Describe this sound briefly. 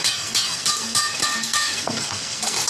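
A hand hammer striking a galvanized sheet-steel bucket body over a steel stake, closing its folded side seam.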